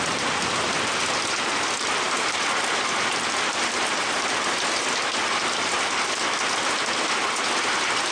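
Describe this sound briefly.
Heavy thunderstorm rain pouring steadily.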